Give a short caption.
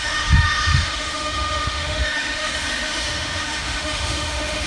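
Electric motors of H102 RC speedboats running flat out across the water, a steady whine of several tones.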